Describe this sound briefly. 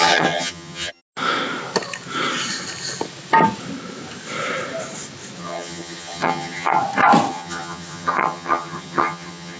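Scattered sharp clicks and light knocks of hand work as a new spin-on oil filter is fitted under the car.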